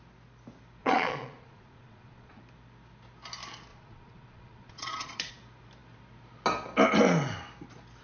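A man drinking from an insulated tumbler, with soft sipping and swallowing noises in the middle. Two throaty vocal sounds fall in pitch, one about half a second in and a louder one near the end, like an exhale or a burp.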